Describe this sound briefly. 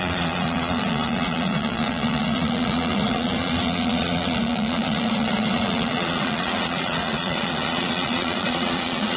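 Yanmar combine harvester running steadily while harvesting, its diesel engine giving a constant drone over the clatter of the machine.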